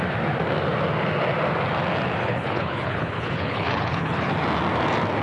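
Jet noise from an English Electric Lightning's two Rolls-Royce Avon engines as the fighter climbs steeply straight after takeoff: loud and steady.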